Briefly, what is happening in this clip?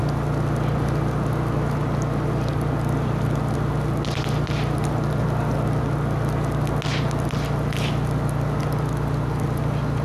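Log bonfire burning.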